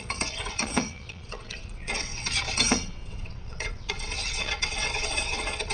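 Steel spoon stirring milk in a stainless steel pan, scraping and tapping against the pan's sides and bottom, with sharper clinks about a second in and near three seconds. The milk is being warmed and stirred to dissolve powdered sugar.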